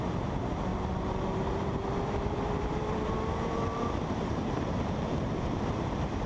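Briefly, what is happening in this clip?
Car engine under way with heavy road and wind noise.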